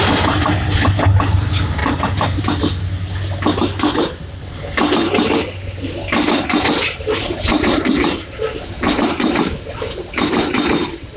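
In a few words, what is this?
freight train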